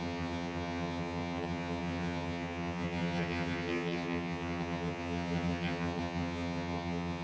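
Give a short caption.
Passenger train's coaches rolling past a platform: steady, loud running noise of wheels on the track.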